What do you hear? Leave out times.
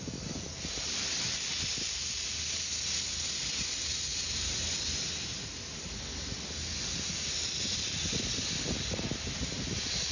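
A steam locomotive venting steam from its cylinders as it moves slowly out of the shed.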